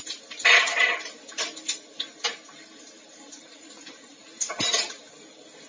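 A steel spoon clinking and scraping against a small steel tempering pan as cashews are stirred in ghee, with two louder clanks, one about half a second in and another about four and a half seconds in.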